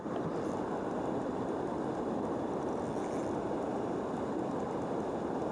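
Steady rush of fast river current over shallow rapids.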